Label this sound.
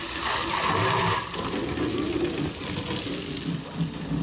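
hose spray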